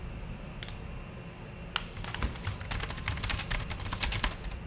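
Typing on a computer keyboard: two single keystrokes in the first two seconds, then rapid, continuous typing.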